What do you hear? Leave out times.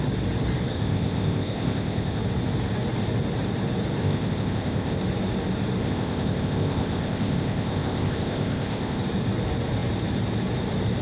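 Cabin noise inside an Embraer E175 taxiing. The General Electric CF34 turbofans are heard at taxi power as a steady rumbling hum under a constant high whine, with no change in power.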